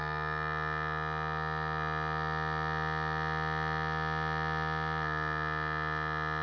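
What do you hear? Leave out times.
Countertop vacuum sealer's pump running through a vacuum-and-seal cycle on a bag of salmon steaks.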